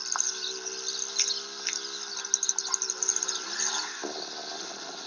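Small motor of a moped-type ice-cream tricycle running as it rolls past, a steady whining drone whose pitch dips briefly about three and a half seconds in.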